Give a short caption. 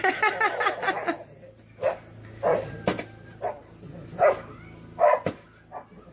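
Dog barking at play, jumping at a snow shovel as it is swung.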